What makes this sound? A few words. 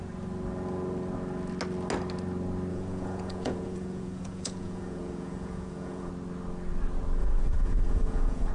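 pry tool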